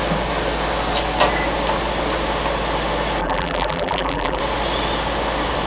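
A few faint, scattered clicks of a hand on the knobs and front panel of a Uniden President Madison CB radio, over a quiet steady hum.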